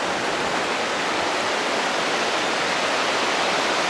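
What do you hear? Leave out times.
Surf washing up a sandy beach.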